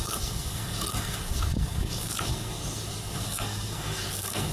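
Kitchen knife chopping diced onion on a wooden chopping board: a few sharp taps at irregular intervals, about one a second, with one heavier dull thump a little under two seconds in, over a steady low hum.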